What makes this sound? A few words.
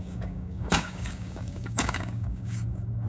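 chopping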